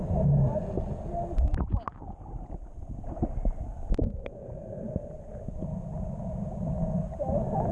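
Muffled low rumble and gurgling of water around an action camera in its waterproof housing as it moves underwater and dips through the surface, with several sharp clicks in the first half.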